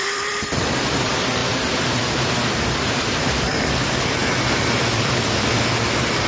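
Milwaukee M18 FUEL 2980-20 cordless brushless 6-inch angle grinder spinning up, then cutting into rusty steel with a steady loud grinding noise from just under a second in. The blade is dull.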